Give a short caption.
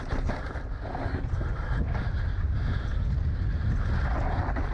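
Mountain bike ridden fast down a dry, rocky dirt trail: tyres rolling over loose dirt and stones, with scattered clicks and rattles from the bike. Wind rumbles heavily over the microphone throughout.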